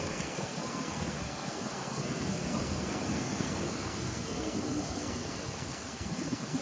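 Steady rushing wind with gusty buffeting on the microphone, as the weather turns before rain.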